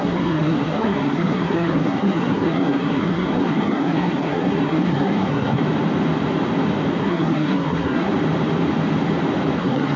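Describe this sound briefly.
Steady low engine drone heard from inside a vehicle cab, unchanging throughout.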